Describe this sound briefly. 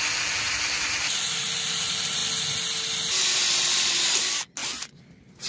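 Handheld electric drill boring holes through a steel sword blade.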